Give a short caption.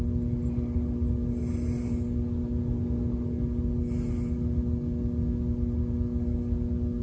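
Microwave oven transformer humming steadily while energized at high voltage.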